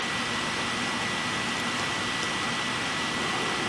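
Room tone: a steady hiss with a thin, steady high-pitched whine, and no other sound.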